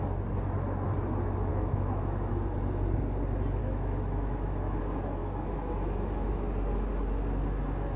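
Steady road noise inside a moving car: a low engine hum over tyre rumble, with a small knock about one and a half seconds in.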